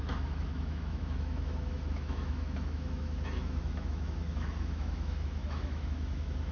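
Construction-site machinery running: a steady low diesel engine drone, with a few short metallic knocks spaced irregularly through it.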